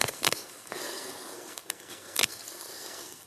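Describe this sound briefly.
Digging in loose garden soil and roots with a garden fork and gloved hands: a few sharp clicks early.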